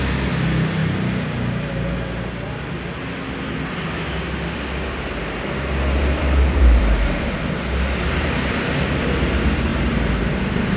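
Steady background rumble and hiss, like road traffic, swelling to its loudest a little past the middle.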